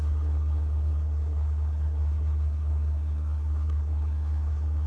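A steady low hum, unchanging in pitch and level, with one faint click about four seconds in.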